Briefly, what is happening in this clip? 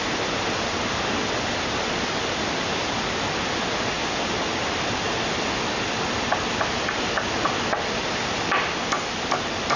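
Steady rush of a waterfall and stream.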